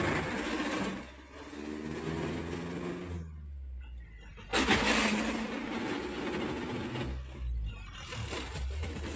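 Truck engine heard from inside the cab while driving: the revs climb, fall away for about a second, then come back in suddenly, as the driver shifts gear.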